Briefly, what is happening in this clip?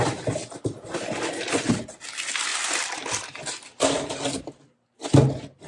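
Rummaging in a cardboard shipping box, rustling and crinkling brown packing paper in irregular bursts with short pauses between them.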